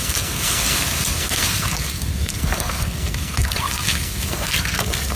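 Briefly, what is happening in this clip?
A metal digging tool scraping and prying into wet, clayey soil to open up a burrow, with soil crumbling and dry grass rustling.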